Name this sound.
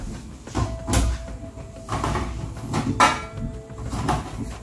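baking dish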